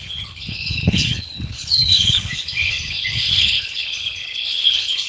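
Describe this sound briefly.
Birds chirping and calling steadily in the background.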